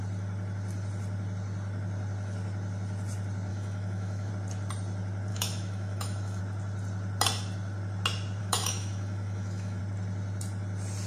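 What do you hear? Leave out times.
A metal spoon clinking against a ceramic plate as rice and chicken are scooped up.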